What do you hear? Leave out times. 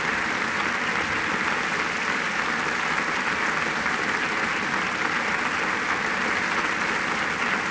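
Large congregation applauding steadily, a long unbroken ovation.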